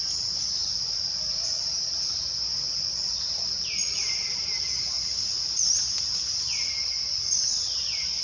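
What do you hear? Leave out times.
Steady high-pitched drone of insects in forest.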